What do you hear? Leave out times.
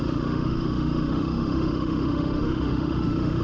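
Yamaha Raptor sport quad's single-cylinder engine running under way on a gravel trail, heard from onboard.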